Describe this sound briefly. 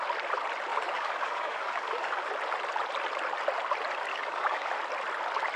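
A small brook running over stones, a steady rush and trickle of water that stays the same throughout.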